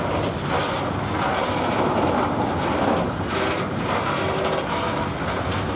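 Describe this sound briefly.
Freight train of grain hopper wagons rolling past at low speed: a steady rumble of steel wheels on the rails with frequent irregular clicks and knocks.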